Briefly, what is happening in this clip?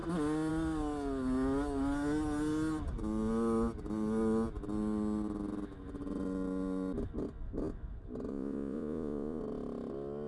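Rieju dirt bike engine revving up and down.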